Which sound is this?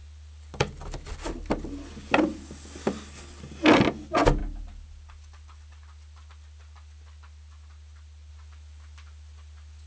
Sound effects > Animals
Cat-flap 6
Subject : A cat flap. it's in between two other doors/cat flaps the cats need to go though. Date YMD : 2025 September 04 In the early morning a bit after 1am. Location : Gergueil 21410 Bourgogne-Franche-Comté Côte-d'Or France. Hardware : DJI Mic 3 TX. Onboard recorder "Original" / raw mode. Weather : Processing : Trimmed and normalised in Audacity.
Gergueil, Cote-dor, cat-flap, pet-door, 21410, France, cat, DJI, door, MIC-3, omni, flap, single-mic, Dji-mic3